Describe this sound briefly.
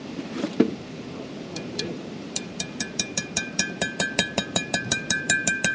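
Hammer striking a punch to drive a new wheel bearing race into a Toyota Hilux front hub with its brake rotor. A few light taps.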